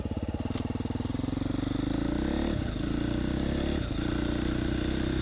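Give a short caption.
Husqvarna dirt bike engine heard close up from the rider's camera, revving up and down on the trail.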